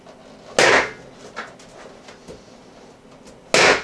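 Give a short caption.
Red latex balloons popped with a BBQ skewer.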